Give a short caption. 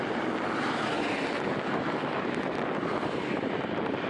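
Steady, loud rush of wind on the microphone while riding a bicycle along the road.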